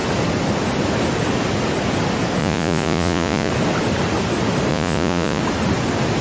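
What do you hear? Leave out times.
Waterfall: falling water making a steady, unchanging rush.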